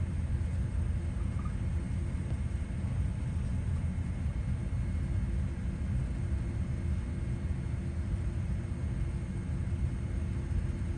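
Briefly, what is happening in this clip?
Steady low rumble in the cabin of a Boeing 787-8 taxiing, with the engines idling and the wheels rolling over the taxiway, heard from inside the cabin. A few faint steady tones sit above the rumble.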